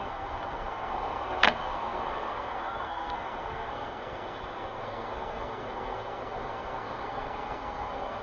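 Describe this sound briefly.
Honda Africa Twin motorcycle on the move: steady engine and wind noise at riding speed.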